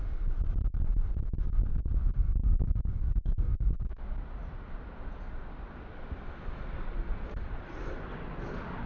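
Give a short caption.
Road traffic noise.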